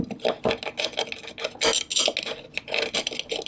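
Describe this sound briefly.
Small metal engine parts being handled and fitted by hand: scattered clicks, taps and scrapes as breaker points, an ignition coil and a brass part go onto a Maytag engine's cast magneto plate. A few sharp clicks stand out, with quieter stretches between.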